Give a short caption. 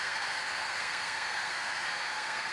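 Yamaha V-Star Classic's air-cooled V-twin engine idling steadily.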